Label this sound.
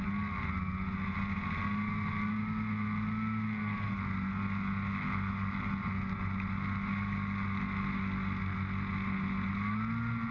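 snowmobile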